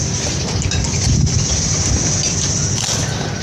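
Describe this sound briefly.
Light clicks and taps of chopsticks and a spoon against ceramic bowls and plates during a meal, a few scattered strikes over a steady high-pitched background drone.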